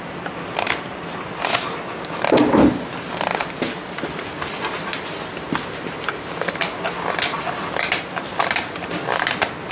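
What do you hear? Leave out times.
A knife cutting and shaving green wood while a wooden spoon is carved by hand.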